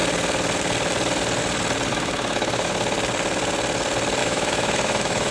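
Bing vertical toy steam engine running steadily under steam, a fast, even mechanical beat at constant speed.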